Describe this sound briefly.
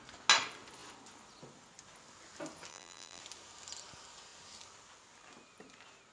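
Spatula scraping and knocking in a frying pan while a crepe cooks: a few short scrapes.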